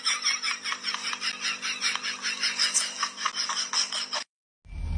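A person laughing in a quick, continuing run of pulses that slowly fades, over a steady low hum; it cuts off about four and a half seconds in.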